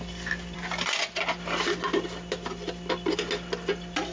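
Cheap plastic pulley-cover door on a mini wood lathe's headstock being handled and swung open and shut: a string of light clicks and taps, with one sharper knock about a second in, over a faint steady hum.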